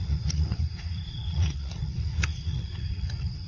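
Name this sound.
insects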